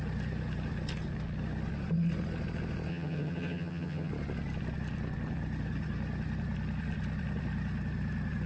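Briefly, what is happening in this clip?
Motorcycle engine running steadily as the bike rides along and slows.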